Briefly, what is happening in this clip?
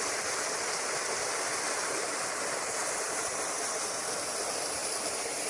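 Water gushing out of an outlet beneath a concrete headwall and splashing into a creek: a steady, unbroken rush.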